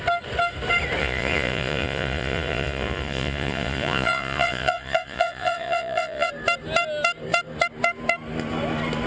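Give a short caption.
Several vehicle horns honking over traffic noise.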